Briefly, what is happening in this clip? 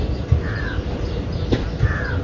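Railway platform ambience by a standing passenger train.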